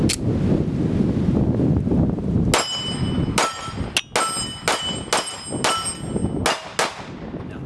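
Dan Wesson ECO .45 ACP 1911 pistol fired in a quick string of about eight shots starting about three seconds in, with steel plate targets ringing after hits. Before the shooting, wind rumbles on the microphone.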